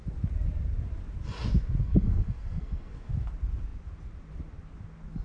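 Low, irregular rumble of wind on the microphone, with a brief hiss about one and a half seconds in.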